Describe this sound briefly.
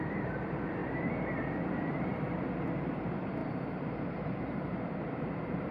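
Steady rumbling background noise across open water.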